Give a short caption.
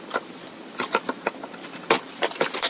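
Light metal clicks and taps from the large drive gear of a Van Norman Model 12 mill's table-feed transmission being turned and worked down onto its shaft.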